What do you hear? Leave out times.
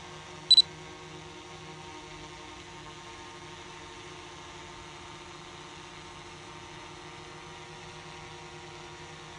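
DJI Mavic 2 Pro quadcopter hovering overhead, its propellers giving a steady hum of several tones.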